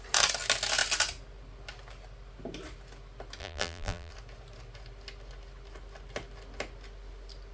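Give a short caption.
Light clicks and taps of hands handling a laptop's plastic bottom case, scattered irregularly.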